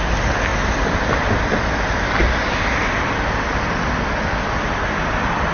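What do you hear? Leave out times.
Steady outdoor rumble of wind on the microphone and road traffic, with no distinct events.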